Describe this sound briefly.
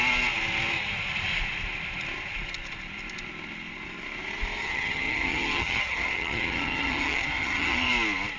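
Motocross bike's engine heard from a camera on the bike itself, revving up and falling back again and again as it rides the dirt track.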